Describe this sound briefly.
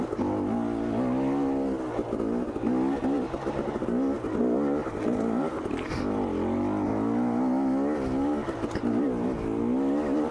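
2022 KTM 250 XC's two-stroke engine revving up and down over and over as the dirt bike is ridden.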